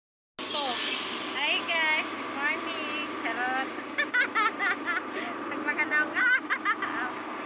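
Steady vehicle engine and road noise inside a jeepney's passenger cab, with people's voices talking over it; the sound begins abruptly just under half a second in.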